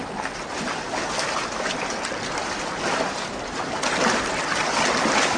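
Rushing river water and the splashing of wildebeest swimming across the current, with the splashes coming thicker from about four seconds in.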